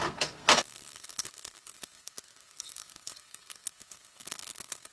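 Clicks and knocks of 3D-printed plastic clock parts as the dial is pressed onto the movement, then a run of faint, irregular small clicks.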